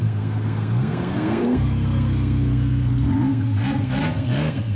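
Supercar engines running: one revs up about a second in, the sound changes abruptly to a steady engine note, and near the end there is a series of quick throttle blips.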